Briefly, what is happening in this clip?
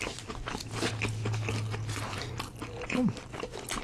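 Close-miked chewing and biting of fast food, with many small crunching clicks.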